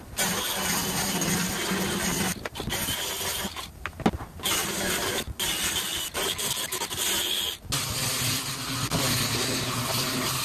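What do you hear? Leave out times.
Air-powered sander grinding down fiberglass: a steady, loud rushing run that cuts out abruptly and picks up again several times.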